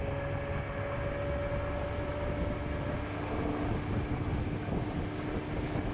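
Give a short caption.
Outboard motor on a jon boat speeding up.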